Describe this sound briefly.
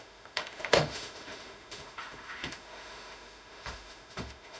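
Irregular light clicks and knocks of hands moving a USB cable and plug about on a desk.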